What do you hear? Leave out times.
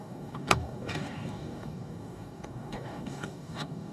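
Plastic retaining clips of a car's centre-dash trim bezel snapping loose as it is pried off with a plastic panel tool.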